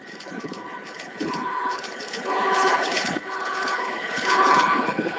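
A horn-like tone beeping about once a second, each beep about half a second long, over steady background noise.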